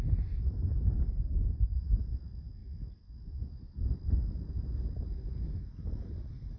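Wind buffeting a phone's microphone in uneven gusts, a low rumble that rises and falls, with a faint steady high-pitched tone running beneath it.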